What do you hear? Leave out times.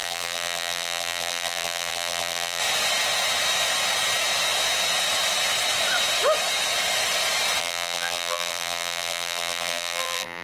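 Handheld hair dryer running steadily with a faint motor whine.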